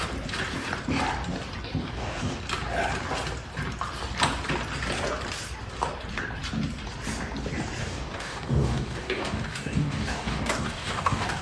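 Puppies moving about and scuffling on a concrete floor: faint scattered clicks and shuffles, with a few short puppy noises.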